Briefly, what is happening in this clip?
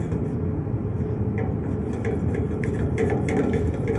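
Rubber spatula stirring and scraping a thick, egg-yolk-enriched sauce in a metal sauté pan.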